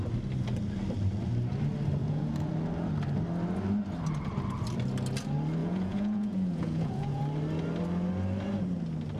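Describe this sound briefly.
Ford Sierra RS Cosworth's turbocharged 2.0-litre four-cylinder engine revving hard at competition pace, its pitch climbing and dropping over and over with each gear change and lift.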